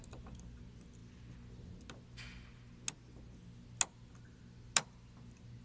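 Lock pick and turning tool working in a 2013 Ford Mustang's door lock cylinder: a few faint clicks, then four sharp metallic clicks about a second apart from about halfway through, over a steady low hum.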